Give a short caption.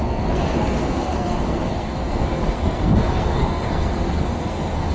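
Steady low rumbling noise of wind buffeting the microphone.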